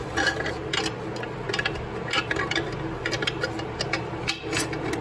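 Steel clutch plate clicking and scraping against metal as it is turned by hand inside an aluminum Powerglide transmission case, hunting for the notch where it drops in; the clicks come irregularly, several a second, over a steady low hum.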